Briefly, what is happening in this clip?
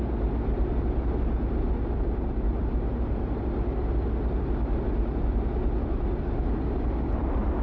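Steady low rumble with a rushing noise over it, from a large car ferry's engines and propeller wash as it manoeuvres in harbour.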